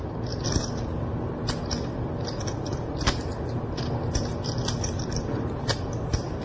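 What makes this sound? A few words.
poker chips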